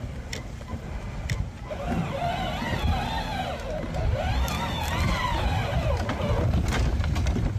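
Drive motors of a remote-control beach fishing cart whining as it drives, the pitch rising and falling as it speeds up and slows down, with a few sharp clicks in the first two seconds.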